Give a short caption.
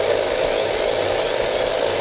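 Flying helicopter alarm clock running in its box: a steady mechanical buzz that does not let up.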